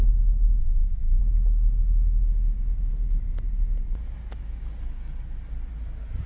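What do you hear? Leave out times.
Low rumble of a car driving on a dirt and gravel road, heard from inside the cabin.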